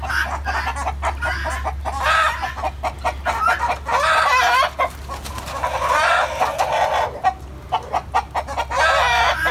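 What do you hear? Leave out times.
A mixed flock of chickens and turkeys clucking and calling almost without pause, many short overlapping calls. The birds are stirred up by a hawk close by.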